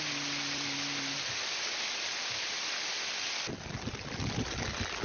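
Steady hiss of snow and sleet falling. About three and a half seconds in it gives way to footsteps through dry grass, with gusts of wind on the microphone.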